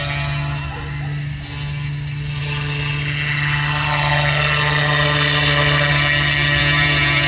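Goosky S2 micro RC helicopter's electric motors and rotor blades running in a steady, high-pitched hovering whine over a low hum. It dips briefly about one and a half seconds in, then grows louder and brighter from about four seconds in.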